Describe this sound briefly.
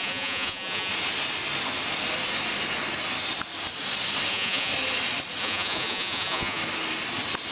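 Shrink-wrapping machine running: a steady, loud airy hiss from the heat-shrink tunnel's hot-air blower.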